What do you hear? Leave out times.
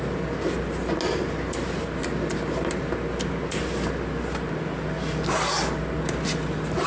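Small magnetic balls clicking together and rubbing across a tabletop as fingers press and slide them into shape.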